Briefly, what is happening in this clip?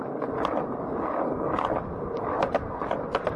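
Skateboard wheels rolling over a concrete sidewalk.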